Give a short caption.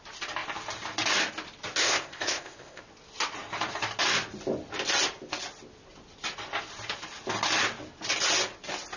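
Book pages being ripped out and torn in half, one after another.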